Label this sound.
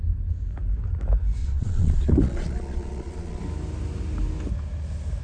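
power window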